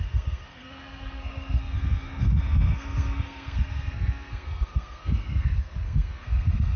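Wind buffeting the microphone in uneven gusts, over a faint steady motor whine from a radio-controlled model boat. The whine shifts pitch near the end as the boat turns.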